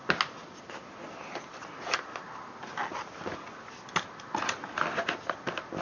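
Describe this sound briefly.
Hand tools such as a hex key and a screwdriver being slid and fitted into a stiff leather tool pouch: a series of scattered clicks and knocks of the tools against each other and the pouch, with leather rubbing and rustling between them.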